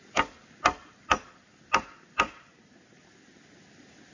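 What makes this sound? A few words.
hammer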